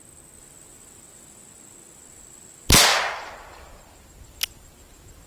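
A single shot from a Pietta Colt-pattern .44 cap-and-ball black powder revolver loaded with a light 15-grain charge, about three seconds in. It makes a sharp report that rings away over about a second. A small click follows a second and a half later.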